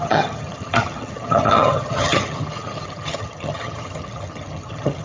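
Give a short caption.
A spoon stirring and scraping in a pot of minced-meat curry as yogurt and butter are mixed in.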